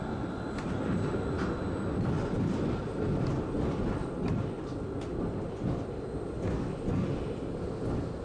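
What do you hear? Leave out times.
Tram running on rails and getting louder as it picks up speed, wheels knocking rhythmically over rail joints.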